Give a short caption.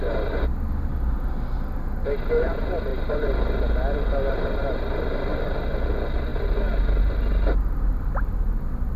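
Muffled voices from a radio in the car cabin, cutting in and out abruptly in several stretches, over the low steady hum of the car's idling engine.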